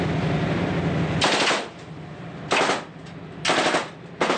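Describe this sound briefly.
Automatic rifle fire from the spy ship at the patrol vessel, recorded on the patrol vessel's deck. Steady loud noise with a low hum comes first.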